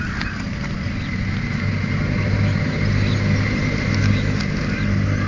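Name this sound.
rooster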